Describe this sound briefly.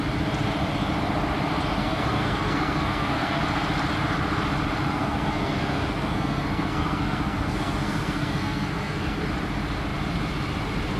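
Claas Jaguar 950 forage harvester and the tractor alongside it running under load as the harvester picks up grass and blows it into the trailer: a steady, deep machinery drone that swells slightly a couple of times.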